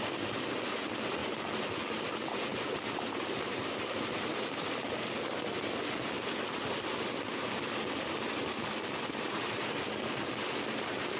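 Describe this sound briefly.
Water rushing down a narrow rock channel by a small stream, a steady, even rush.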